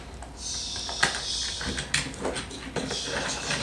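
Small toy cars handled on a plastic play track: a faint hiss with a few sharp plastic clicks.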